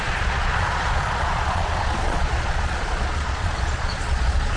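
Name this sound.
wind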